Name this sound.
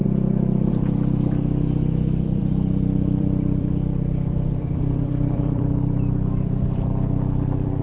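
engine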